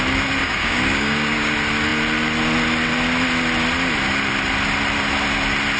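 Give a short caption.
KTM EXC 450 four-stroke single-cylinder enduro motorcycle, heard from the rider's own bike.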